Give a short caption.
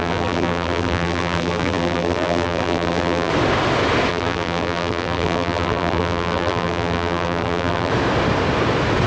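Large ocean waves breaking.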